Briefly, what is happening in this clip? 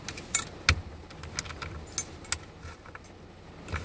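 Keys jangling, with irregular light clicks of metal and plastic, as the new ignition lock cylinder is wiggled in a 1990 Chevy truck's steering column to line its threaded retaining pin up with the slot in the tumbler.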